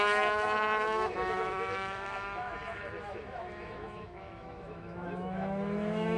briish superbikes 2006 ... 125 qualifying ... one point stereo mic to mini disk ... date correct ... time not ...